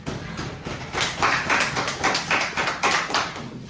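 A small group clapping, a dense patter of claps that grows louder through the middle and eases off near the end.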